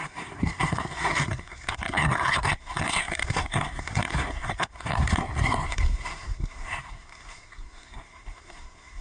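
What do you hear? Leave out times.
Rubbing and jolting noise from a body-worn action camera carried by a runner on a rough dirt trail. It comes in irregular loud bursts.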